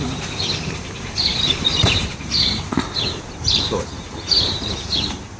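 Birds chirping outdoors: short high calls repeating about once or twice a second. Two sharp knocks come about one and a half seconds in and near the end.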